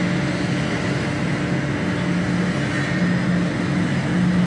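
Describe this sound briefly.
Courier-bag film blowing machine running: a steady mechanical hum with a low drone that swells and fades, under a spread of machine noise.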